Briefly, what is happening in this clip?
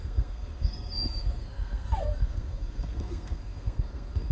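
A puppy whining.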